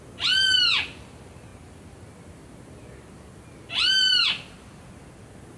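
Two short animal calls about three and a half seconds apart, each rising and then falling in pitch.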